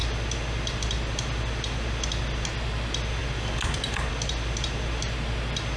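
Light, irregular clicking of a computer mouse and keyboard, with two sharper clicks close together about three and a half seconds in, over a steady low hum.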